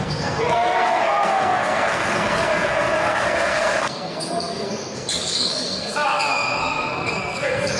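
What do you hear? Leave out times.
Live basketball play on a wooden gym court: the ball bouncing as it is dribbled, sneakers squeaking, and players and coaches calling out, all echoing in the hall.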